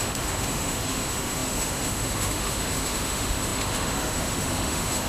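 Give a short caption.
Wild turkeys feeding, giving a few soft short calls, over a steady low background noise.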